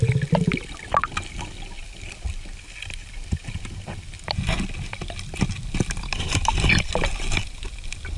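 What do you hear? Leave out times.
Underwater sound of a diver working at a rocky seabed: a constant low rumble of water moving against the camera, with many scattered knocks and scrapes and gurgling bursts.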